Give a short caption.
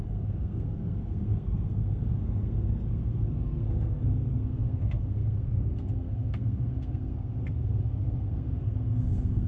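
Tractor engine running steadily under load while pulling a cultivator, a low drone whose pitch drifts slightly, with a few faint clicks.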